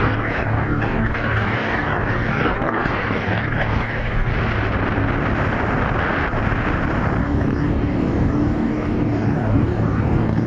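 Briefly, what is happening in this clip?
Motorboat engine running steadily, with wind and water rush.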